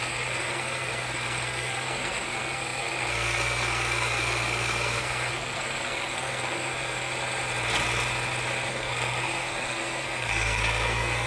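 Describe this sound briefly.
JCB 3DX backhoe loader's diesel engine running steadily and revving up several times under load as its hydraulic backhoe arm works the soil heap and the machine climbs onto it.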